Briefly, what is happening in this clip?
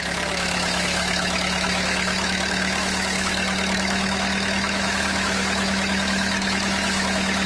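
Old threshing machine running, driven by a small stationary engine: a steady engine hum under the thresher's constant whirring noise.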